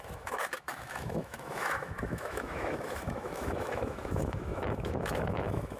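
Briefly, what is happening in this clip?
Skateboard wheels rolling over smooth concrete, broken by sharp clacks of the board popping and landing.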